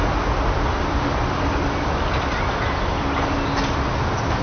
berlin: insulaner - the city, the country & me: in front of wilhelm-foerster-observatory
wind blows through trees, traffic noise in the distance
the city, the country & me: may 10, 2015
Berlin, Germany, May 2015